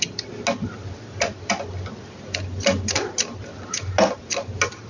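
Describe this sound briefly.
Irregular small clicks and plastic knocks from a small screwdriver working on a toy locomotive's plastic chassis, and the parts being handled.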